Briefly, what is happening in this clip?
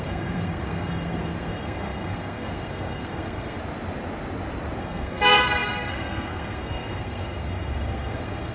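Steady low rumble of city traffic.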